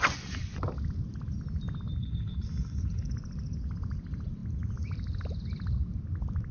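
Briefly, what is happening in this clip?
Outdoor ambience on a lake: a steady low rumble of wind on the microphone.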